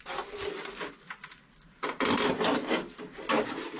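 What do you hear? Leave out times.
Scraping and clinking of a rusty sheet-metal pipe as it is handled and worked with pliers and a hand tool, with straw rustling underneath. Irregular clicks and knocks go on throughout, with a few brief pauses.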